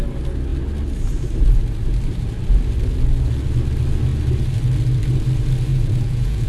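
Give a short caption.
Car pulling away from a stop onto a wet road, heard from inside the cabin.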